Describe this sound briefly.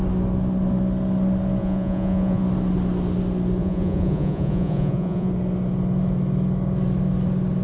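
Jet ski engine running steadily at speed, with rushing water and spray from the hull and wake.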